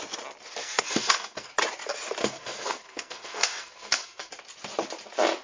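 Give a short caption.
Cardboard box and packing material being handled and pulled about: an irregular run of crackles, scrapes and knocks.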